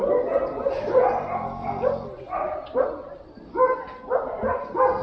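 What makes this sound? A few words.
dog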